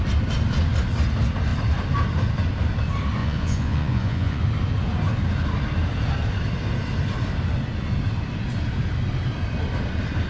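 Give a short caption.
Double-stack intermodal freight cars rolling past: a steady low rumble of steel wheels on rail.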